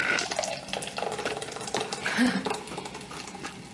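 Blended gazpacho, a thick puréed tomato soup, pouring from a plastic blender jar into a bowl, with one brief louder sound a little past halfway.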